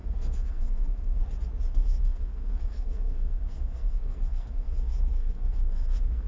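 Pen writing on paper: a quick run of short strokes as a word is written out, over a steady low hum.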